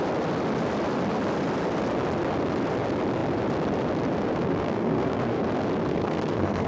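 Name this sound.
wind noise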